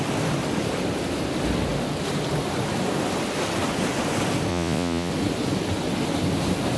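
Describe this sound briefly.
Sea waves washing in and breaking around shoreline boulders in a steady rush of surf.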